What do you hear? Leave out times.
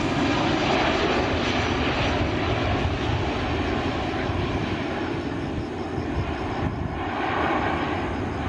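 Boeing 737-800 jet engines (CFM56-7B turbofans) on landing approach, getting much louder as the airliner comes in low and passes close. The pitch drops as it goes by, and the engines keep running loudly as it touches down and rolls along the runway.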